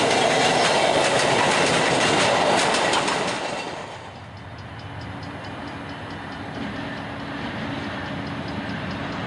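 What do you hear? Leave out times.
VIA Rail passenger train passing close by: diesel locomotive drone and wheels clattering over the rail joints.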